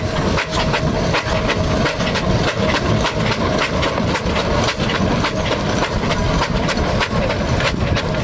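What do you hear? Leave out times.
Steam traction engine working under load, hauling a trailer of logs.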